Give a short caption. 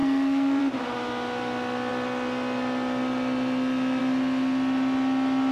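In-car sound of a BMW M3 GT race car's V8 at racing speed: the engine note sags and climbs again, with several sudden steps in pitch at gear changes.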